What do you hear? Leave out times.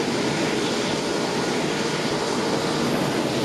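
Four-engine Airbus A340 airliner's jet engines running at taxi power as it rolls past: a steady rushing hiss with a faint hum whose pitch wavers, easing slightly in loudness in the latter part.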